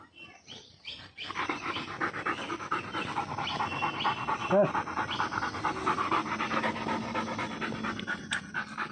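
Pitbull panting hard in quick, even breaths while it bites and worries a lizard on the ground, with one short sharp cry about halfway through.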